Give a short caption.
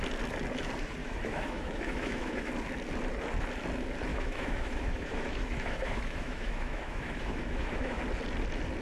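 Mountain bike ridden along a dirt trail: a continuous rush of tyre noise and wind on the microphone, with short rattles and knocks from the bike over bumps.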